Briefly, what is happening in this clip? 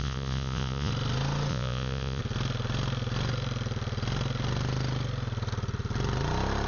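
CFMoto 500 ATV's single-cylinder four-stroke engine running under load as the quad is ridden.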